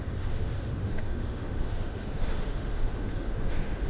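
Steady rumbling noise with a couple of faint clicks, and no voice.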